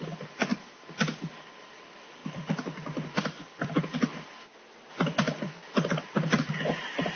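Quick, irregular clicks and taps coming in bursts of several at a time, over a faint steady tone.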